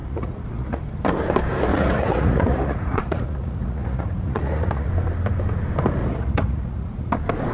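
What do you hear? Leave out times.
Skateboard wheels rolling on concrete, with a dozen or so sharp clacks of the board hitting the ground spread through.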